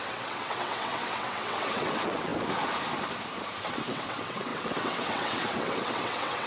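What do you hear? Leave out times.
East Rail Line Metro-Cammell electric multiple unit passing: steady wheel-on-rail running noise with a dense patter of rail clicks.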